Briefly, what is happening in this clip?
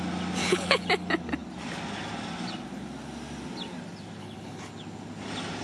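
Road traffic running past.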